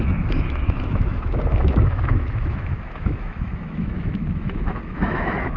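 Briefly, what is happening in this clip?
Mountain bike riding down a wet gravel trail: wind rushing over the action camera's microphone, with tyres crunching on the gravel and a steady run of small clicks and rattles from stones and the bike.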